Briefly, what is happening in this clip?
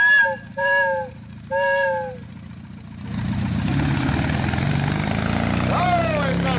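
Steam whistle on a steam-powered Jeep blowing a run of short toots, each sliding in pitch as it opens and closes, with the hiss of escaping steam between blasts.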